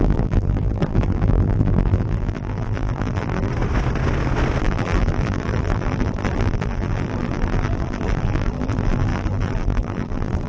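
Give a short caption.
Bass boat running at speed across open water: heavy wind buffeting the microphone over the steady low hum of the outboard motor.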